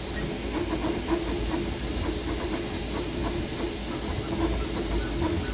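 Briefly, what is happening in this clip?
Creality Ender-3 V3 KE 3D printer running a print: its stepper motors hum in shifting tones over the steady hiss of its cooling fans.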